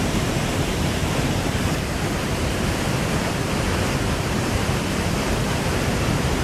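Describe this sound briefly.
La Paz Waterfall, a tall cascade plunging down a cliff, making a loud, steady rushing of falling water.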